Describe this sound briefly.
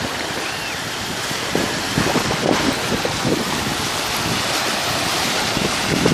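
Small waves washing onto a sandy sea shore, with wind buffeting the microphone.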